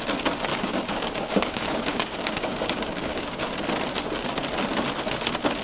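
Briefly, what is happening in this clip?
Steady rain on window glass heard from inside: an even hiss of rainfall dotted with many small raindrop taps against the pane.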